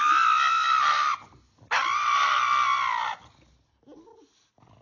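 Pug screaming at having its nails clipped: two long, loud, high-pitched screams of about a second and a half each, the second following half a second after the first.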